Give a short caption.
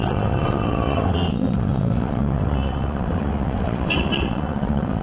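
Motorcycle engine running steadily while riding through street traffic.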